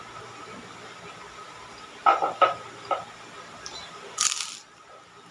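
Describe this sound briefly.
Close-miked eating sounds of a person eating rice and raw greens by hand: chewing and lip smacks heard as a few sharp clicks and short crackles.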